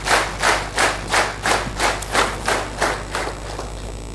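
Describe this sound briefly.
An audience applauding.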